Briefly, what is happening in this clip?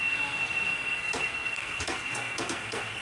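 Indoor room noise: a steady high-pitched whine with scattered sharp clicks and light knocks at irregular moments.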